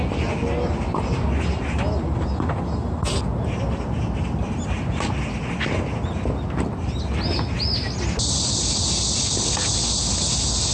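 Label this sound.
tennis ball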